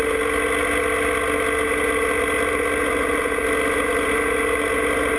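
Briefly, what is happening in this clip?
John Deere 2305 compact tractor's three-cylinder diesel engine idling steadily while the tractor stands still.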